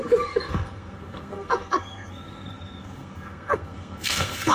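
A dog giving short, high whimpering yelps: a quick run of them at the start, then single ones spaced out. A loud, rough burst comes near the end.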